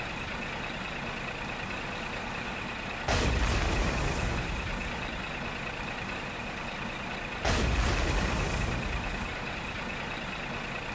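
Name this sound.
truck engine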